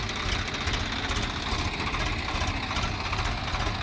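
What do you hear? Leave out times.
Swaraj tractors' diesel engines idling steadily with an even low pulsing.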